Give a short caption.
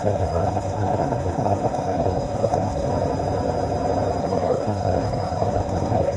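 Front-loading washing machine running its spin cycle, a steady, even mechanical whir from the spinning drum and motor.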